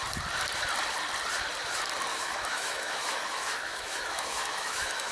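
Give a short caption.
Steady outdoor background noise: an even hiss with a faint wavering chorus running through it and a few faint high ticks.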